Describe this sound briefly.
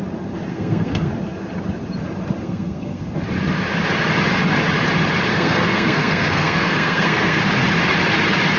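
Running noise inside a moving sleeper-train carriage.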